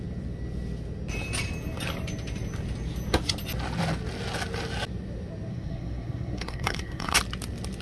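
Ice cubes clinking and rattling in a plastic cup as a straw is pushed through the lid and stirred, with sharp clicks. Near the end a clear plastic sandwich package crinkles and clicks as it is picked up.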